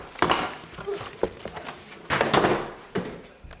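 Cardboard record mailer being torn and pulled open by hand: several short ripping, scraping bursts, the longest and loudest about two and a half seconds in.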